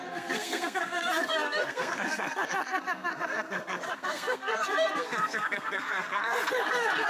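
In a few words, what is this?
laughter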